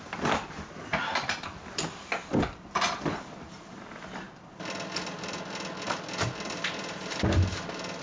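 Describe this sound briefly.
Scattered knocks and clicks.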